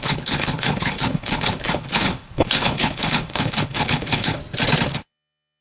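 Typewriter typing: a quick run of key strikes with a short pause about halfway, stopping a little after five seconds in.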